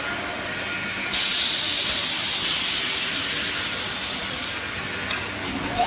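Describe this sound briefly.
Foam block compression and roll-packing machine running with a steady mechanical hum.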